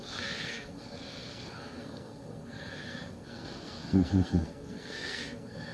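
Slow, audible breathing through the nose, several breaths in a row. About four seconds in come three quick low thumps, the loudest sounds.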